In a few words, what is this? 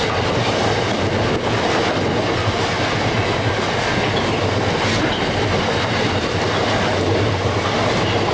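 freight train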